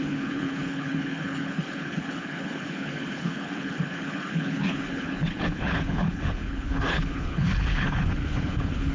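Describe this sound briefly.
Driverless metro train running and braking into a station: a whine from its electric drive slides down in pitch over loud rumbling from the wheels, and the rumble dies away as it stops.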